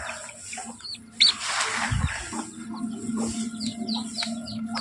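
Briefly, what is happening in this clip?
Birds chirping over and over in short, falling calls.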